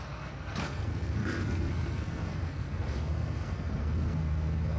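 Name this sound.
truck engine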